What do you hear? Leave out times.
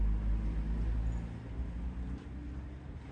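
A motor vehicle's engine running with a low, steady rumble.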